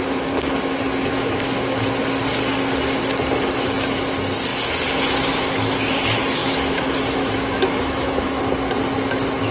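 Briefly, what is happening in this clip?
Chopped red onion and garlic sizzling as they sauté in oil in a pan while being stirred, with scattered light clicks of the utensil against the pan. A steady low hum runs underneath.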